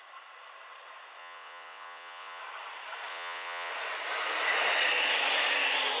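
A train passing on the rails. The rushing noise of the wheels builds steadily, is loudest a little past the middle, and begins to fade near the end.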